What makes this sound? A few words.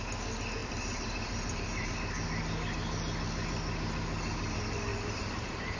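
crane engine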